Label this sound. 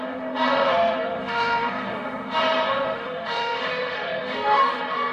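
church bell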